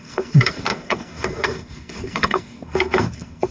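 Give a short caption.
Irregular metal clicks, taps and scrapes of a pry bar and hand tools against an engine block, as a stuck fuel pumping unit on a Paccar MX-13 diesel is pried at.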